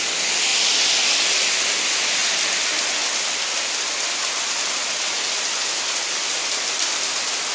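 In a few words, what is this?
rain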